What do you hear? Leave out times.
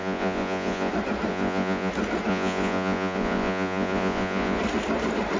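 Urie S15 class 4-6-0 steam locomotive working hard with a train of loose-coupled mineral wagons, growing steadily louder as it approaches and passes.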